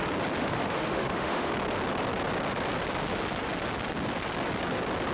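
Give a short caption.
Falcon 9 first stage climbing on its nine Merlin 1D engines: a loud, steady, dense rocket-exhaust rumble.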